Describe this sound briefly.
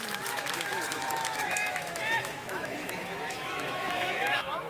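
Several men shouting long drawn-out calls across an open ballpark, overlapping one another.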